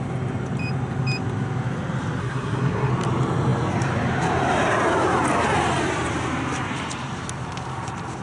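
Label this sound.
car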